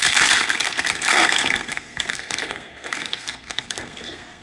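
Foil wrapper of a basketball trading-card pack being torn open and crinkled: two loud crinkles in the first second and a half, then softer crackling that dies away.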